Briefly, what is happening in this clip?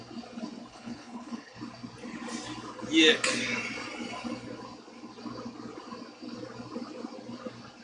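Microfibre cloth rubbing and swishing over the body and neck of a stringless Peavey Generation EXP electric guitar as the dust is wiped off, with a few small handling clicks.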